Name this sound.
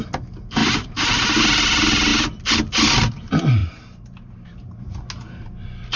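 power drill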